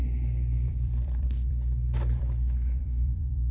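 A steady low engine hum, like an engine idling nearby, with a couple of faint light clicks.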